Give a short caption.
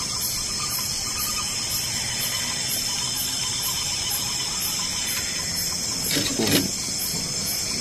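Night insects, mostly crickets, chirping in a steady high-pitched chorus with an even, rapid pulse.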